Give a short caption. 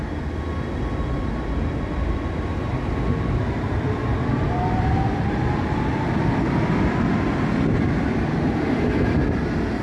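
Cologne Stadtbahn light-rail train pulling out of an underground station: its traction motors whine, rising slowly in pitch as it accelerates into the tunnel, over the rumble of wheels on rails.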